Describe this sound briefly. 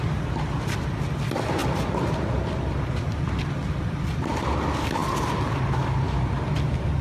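Tennis racket striking the ball on topspin forehands.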